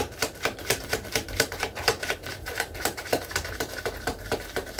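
Tarot cards being handled, a faint run of quick light clicks, about five or six a second and uneven.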